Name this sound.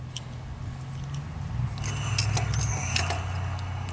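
jingling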